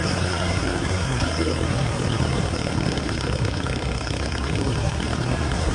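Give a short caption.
Mahindra 475 DI tractor's four-cylinder diesel engine running under load as it tows a loaded trolley through deep water.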